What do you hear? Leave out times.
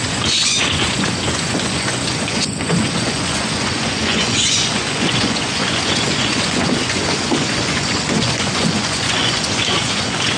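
Jungle ambience under a steady hiss like rain.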